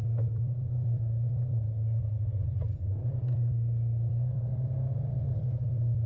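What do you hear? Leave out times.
Side-by-side UTV engine running steadily at low trail speed, a loud constant drone, with a few sharp clicks and knocks from the ride over the trail.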